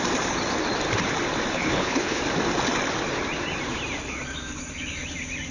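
Water splashing and churning as Asian elephants wade through a shallow river, with birds chirping. About four seconds in, the splashing eases and a thin, high, steady insect whine starts, slowly sinking in pitch, with more birdsong.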